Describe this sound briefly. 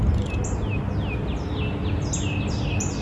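A songbird singing two songs, each a run of repeated down-slurred notes that turns into a faster run of paired notes, over a steady low rumble.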